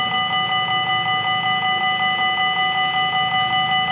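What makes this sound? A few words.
crossing bell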